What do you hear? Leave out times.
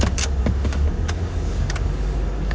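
Car cabin noise while driving: a steady low rumble of engine and tyres with a few faint clicks.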